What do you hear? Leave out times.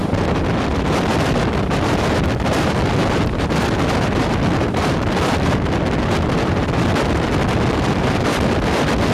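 Boeing 737's twin turbofan engines at take-off thrust, their jet blast striking the microphone from behind.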